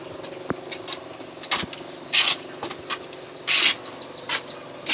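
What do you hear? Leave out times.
Insects trilling steadily at a high pitch.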